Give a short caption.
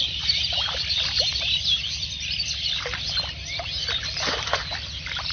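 A dense, steady chorus of many small birds chirping, with irregular splashes and rustles of water and netting as hands work through a mesh box trap standing in shallow water.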